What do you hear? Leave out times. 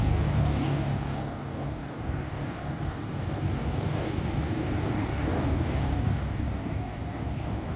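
Road traffic going by close at hand: trucks and cars passing, with steady tyre and engine rumble that swells and fades as each vehicle goes by.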